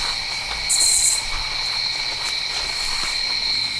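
Crickets trilling steadily, with irregular low thuds and rumbles on the microphone, loudest in the first few seconds, and a brief high hiss about a second in.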